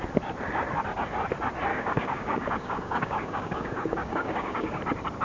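Dog panting quickly and steadily while walking on a leash.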